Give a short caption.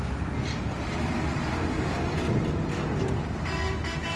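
Heavy-vehicle engines running.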